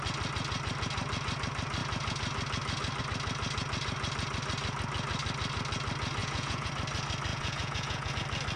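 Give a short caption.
Farm tractor engine running steadily, with an even, rapid beat of firing pulses.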